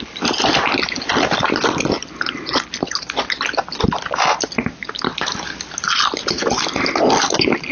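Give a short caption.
Close-miked eating sounds of two people biting and chewing fried chicken fingers and crinkle-cut fries: crisp crunches and wet chewing.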